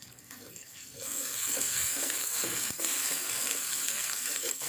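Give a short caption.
Chopped shallots and spice paste frying in hot oil in a non-stick wok.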